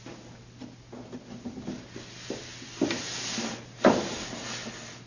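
Large paper chart sheets rustling and sliding against the wall as they are handled and pressed flat, with a louder, sharper crinkle about three and a half seconds in.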